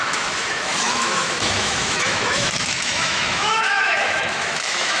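Ice hockey game rink din: voices calling out over steady noise, with a sharp clatter a little past halfway through.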